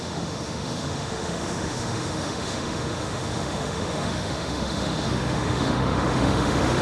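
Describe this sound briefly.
Street traffic with motorbike engines running and tyres on the road, heard from a moving vehicle.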